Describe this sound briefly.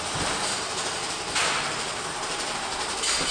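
Mine-train roller coaster cars running along the track in the dark: a steady rumble and rattle of wheels on rail.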